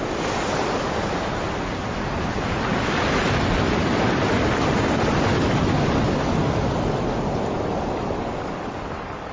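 Rushing ocean surf, a wave breaking, that swells to its loudest about halfway through and then slowly fades out.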